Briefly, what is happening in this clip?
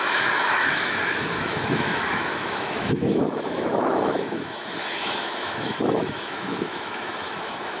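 Boeing 737-800's CFM56-7B jet engines running steadily at taxi power as the airliner turns onto the runway, with wind buffeting the microphone in gusts now and then.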